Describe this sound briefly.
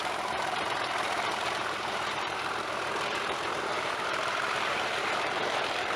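Class 37 diesel-electric locomotive's turbocharged V12 engine working hard as it hauls a short rake of coaches past.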